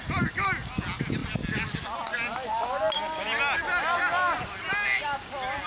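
Several voices shouting and calling over one another during a lacrosse game, with a single sharp click or clack about three seconds in.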